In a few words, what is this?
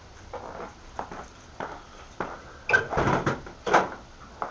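car door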